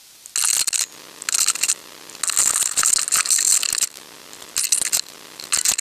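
Rustling and crunching noise in five short bouts, the longest about a second and a half.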